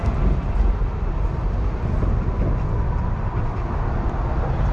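Wind buffeting the microphone outdoors: a steady, fairly loud low rumble that flutters unevenly.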